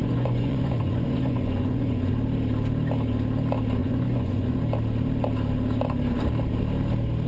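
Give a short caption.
Engine of a Toyota off-road rally car running hard, heard from inside the cabin, its pitch rising and falling a little with the throttle. Frequent short rattles and knocks from the cabin run through it.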